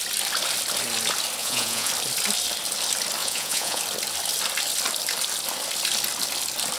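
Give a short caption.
Water from a garden hose pouring steadily into a woven bamboo basket of beans being rinsed by hand, splashing through the weave onto the ground below.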